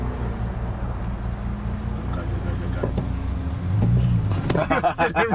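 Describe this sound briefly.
Car engine idling steadily, a low hum heard from inside the car's cabin.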